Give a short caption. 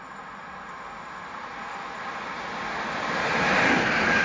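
Freight train hauled by two TRAXX electric locomotives approaching and passing close by, the rumble and rattle of wheels on rail growing steadily louder, with a high squeal from the wheels on the curved track.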